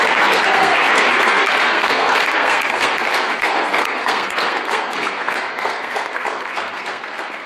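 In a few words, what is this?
applause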